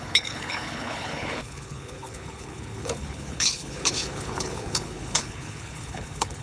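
A metal spatula clinks and scrapes against a steel wok as rice is stir-fried, giving a string of sharp, irregular clicks over a steady low rumble.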